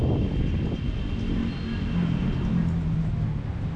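Street ambience: a steady low rumble of traffic, with wind buffeting the microphone in the first moments and a faint engine-like drone in the second half.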